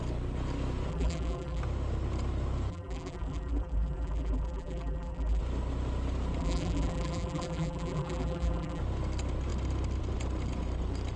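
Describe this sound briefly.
Motorcycle engine running as the bike rides along a narrow lane, with wind noise on the microphone.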